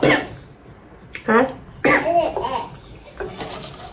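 A woman coughs a quarter of a second in, followed by a few short vocal sounds.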